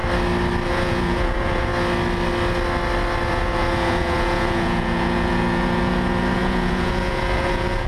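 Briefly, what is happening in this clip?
Porsche 911 ST's air-cooled flat-six racing engine heard from inside the cockpit.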